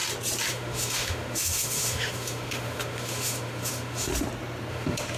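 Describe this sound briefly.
Hand-twisted salt grinder grinding: a quick run of short rasping strokes.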